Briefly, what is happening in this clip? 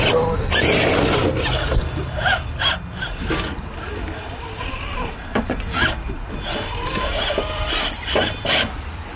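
Radio-controlled scale rock crawler whining from its electric motor and gearing as it climbs over boulders, in short stop-start bursts, with scattered knocks of tyres and chassis against rock.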